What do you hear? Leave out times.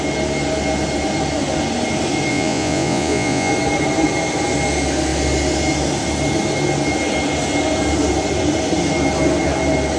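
Steady mechanical hum and hiss with a faint high whine, the room tone of a large hall, with the low part of the hum swelling and fading irregularly.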